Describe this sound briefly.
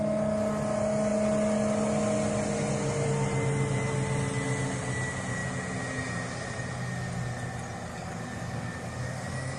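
Self-propelled forage harvester chopping grass silage, with the tractor pulling the trailer alongside: engines running steadily, growing louder as the machines come closer and pass.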